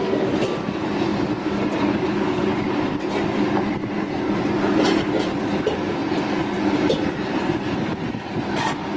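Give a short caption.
Ship engines running with a steady low drone, with frequent light clicks and rattles throughout.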